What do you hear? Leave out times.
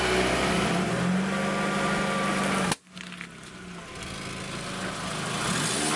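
Car engine running close to the ground with a steady hum.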